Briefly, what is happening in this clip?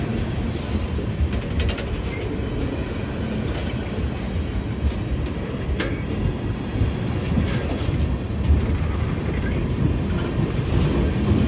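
A train passing close by.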